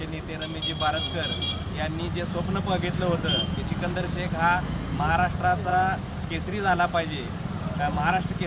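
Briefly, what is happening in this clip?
A man speaking in Marathi, with a steady low hum underneath.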